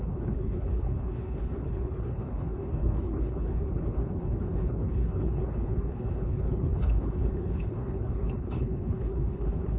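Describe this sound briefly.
Steady road noise inside a car cruising on an expressway: a low, even rumble from the tyres and engine with a constant hum.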